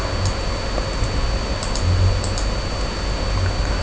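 A few scattered clicks from a computer keyboard and mouse as code is entered, one of them sharper about three seconds in.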